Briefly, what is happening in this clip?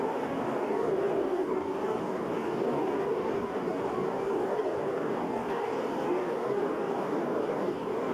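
A steady rushing noise that holds at an even level with no breaks or rhythm.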